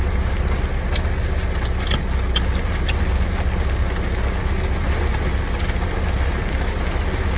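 Steady low hum and hiss of a car interior, with a few faint light clicks scattered through it.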